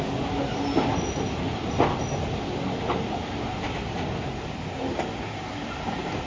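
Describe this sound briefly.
Railway carriage running on the line, heard from on board: a steady rumble with knocks and clanks from the wheels and couplings.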